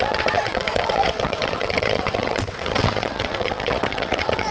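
A barrage of fireworks fired in a line along the riverbank, crackling and popping rapidly, with many sharp reports packed close together over a low rumble.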